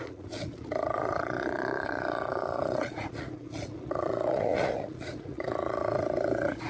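Steller sea lions roaring: three long roars, each a second or two long, with short pauses between them.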